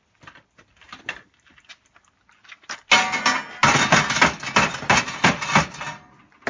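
A broom head being shoved into a microwave oven: a loud clatter of scraping plastic bristles and the rattling turntable and cavity lasting about three seconds, after a few faint clicks of the door being opened.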